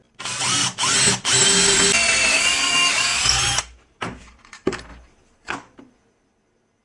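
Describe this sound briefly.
Bosch power drill boring a hole into wood.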